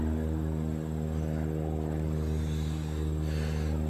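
Floatplane's piston engine and propeller droning steadily as it flies by overhead.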